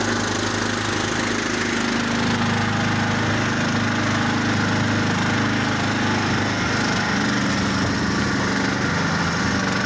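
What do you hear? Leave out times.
Engine of a homemade pivoting-axle swamp vehicle running steadily under load as it drives through boggy ground.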